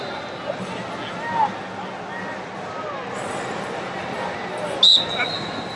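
Indistinct chatter of a large arena crowd, then one loud, sharp referee's whistle blast about five seconds in, its high tone trailing on faintly.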